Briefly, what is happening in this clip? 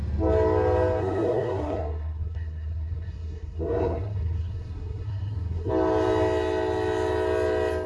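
Kansas City Southern diesel freight locomotives approaching and passing, the lead unit's multi-chime air horn blowing a grade-crossing sequence of long blasts broken by two short ones.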